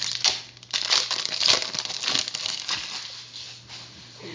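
Dragon Ball Z trading-card pack wrapper crinkling and rustling in the hands as the pack is opened: dense, crackly rustling for about three seconds that then dies down.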